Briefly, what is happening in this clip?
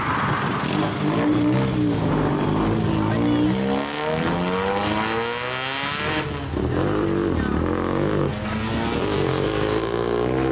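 Lowered cars driving off one after another, their engines revving up and down as they pull away.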